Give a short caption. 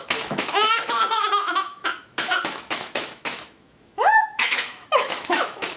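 Baby laughing hard in repeated fits of belly laughs and high squeals, with brief pauses for breath between fits. Many short, sharp snaps run through the laughter.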